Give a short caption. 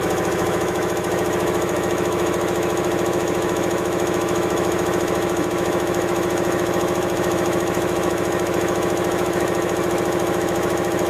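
High-pressure multi-cylinder piston air compressor, driven by an electric motor, running loud and steady with an even mechanical hum.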